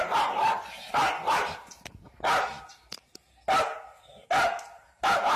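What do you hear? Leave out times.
A dog barking loudly over and over, in quick runs of barks.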